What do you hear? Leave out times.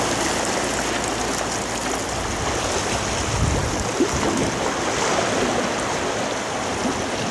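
Small waves washing against the rocky shore.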